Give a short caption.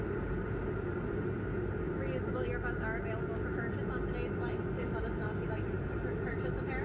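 Steady, loud cabin noise of a jet airliner in flight: the even rush of engines and airflow with a constant hum. Faint, indistinct passenger voices come and go throughout.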